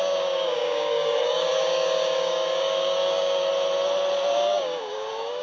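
Model aircraft's motor and propeller, recorded by the camera on board: a steady whine with small dips in pitch. About four and a half seconds in it drops in pitch and gets quieter, then fades out.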